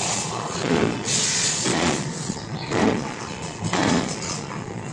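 A stiff-bristled stick broom swept across a rough concrete floor in short strokes, about one swish a second, four in all.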